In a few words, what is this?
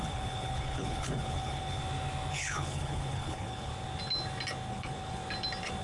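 machine hum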